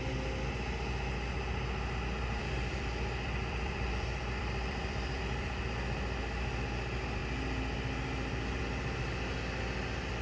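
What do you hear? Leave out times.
Komatsu PC70 hydraulic excavator's diesel engine running steadily under digging load.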